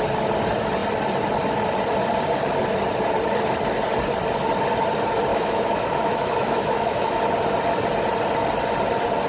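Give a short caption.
ET2M electric multiple unit running at speed, heard from inside the passenger car.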